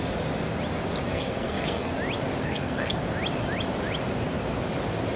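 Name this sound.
wind and bird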